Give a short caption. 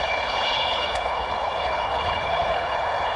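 Antonov An-124-100's four Progress D-18T turbofans running at taxi power: a steady engine noise with a high-pitched whine of several held tones.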